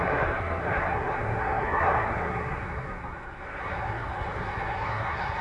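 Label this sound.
jet engine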